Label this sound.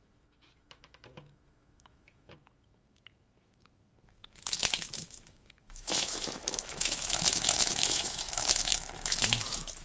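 milk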